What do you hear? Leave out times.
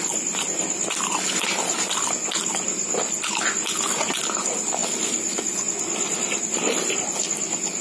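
Close-up eating sounds of a man chewing a jalangkote, a fried filled pastry: irregular wet lip smacks and mouth clicks, coming in quick clusters at times.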